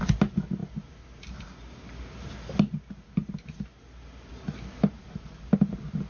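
Irregular clicks and taps of a screwdriver and fingers working a small diecast metal truck cab, prying at the plastic pins that hold its windshield.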